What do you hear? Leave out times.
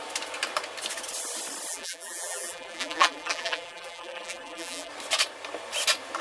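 A series of sharp knocks and clatter.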